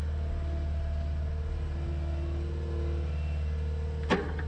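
Skid steer's diesel engine idling steadily, heard from inside the cab. A single knock comes about four seconds in as a wooden board is set against the attachment's steel claws.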